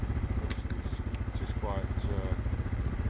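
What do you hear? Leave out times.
A steady, low engine drone with fine, rapid pulsing, with people talking in the background at times.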